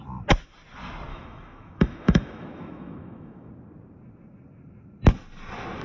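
Aerial fireworks bursting: a sharp bang about half a second in, three more in quick succession around two seconds, and another near the end.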